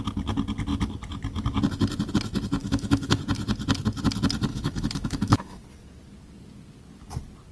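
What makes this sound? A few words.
hand saw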